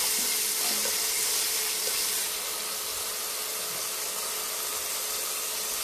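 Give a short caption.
Sliced beef and shallots frying in oil in a frying pan.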